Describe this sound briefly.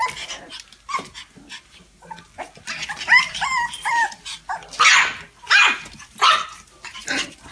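Small dogs barking in sharp, high barks.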